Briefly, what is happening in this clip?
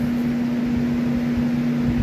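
A steady low hum at a single pitch over a faint low rumble: background room noise from a running machine.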